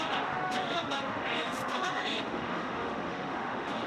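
Spectators cheering after a goal: a steady din of many voices with high shouts rising above it throughout.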